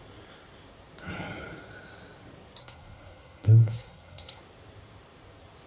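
Computer mouse clicks while answering an on-screen quiz: light double clicks near the middle and again a little later, with a louder short knock between them.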